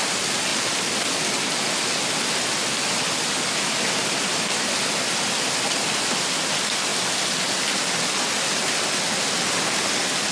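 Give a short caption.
Thunderstorm rain and hail falling steadily.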